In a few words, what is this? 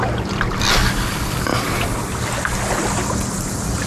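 sea waves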